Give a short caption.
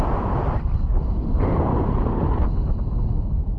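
Loud wind buffeting an action camera's microphone in paraglider flight.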